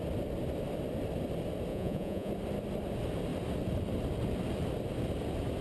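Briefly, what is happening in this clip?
Mazda MX-5 NB's 1.8-litre four-cylinder engine at full throttle on track, its pitch climbing through each gear and dropping back at the upshifts, over heavy wind and road noise on the car-mounted camera.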